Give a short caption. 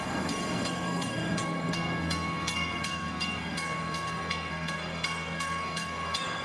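Railway level crossing bells ringing with rapid, evenly repeated strikes.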